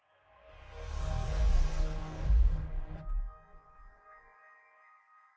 Sound effects > Other
A portal opens depositing a visitor from the future. Or, whatever you're going to use it for, that's good too.